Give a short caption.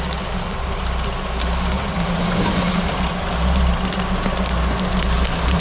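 Off-road 4x4 engine running at low revs as the vehicle crawls over rough ground.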